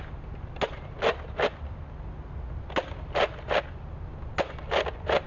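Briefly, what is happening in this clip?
Nerf Speedload 6 spring-powered dart blaster being worked and fired over and over. Sharp plastic clacks come in quick sets of three, four sets in all, as the top slide is pumped and each dart is shot.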